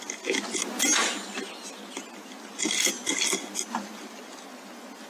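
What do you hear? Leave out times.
Sharp knocks and metallic clicks.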